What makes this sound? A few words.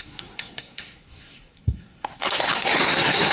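snack bag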